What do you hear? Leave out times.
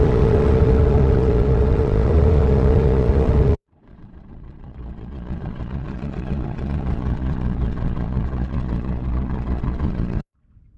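Outboard motor pushing an inflatable dinghy along at steady speed: a deep rumble with a steady hum.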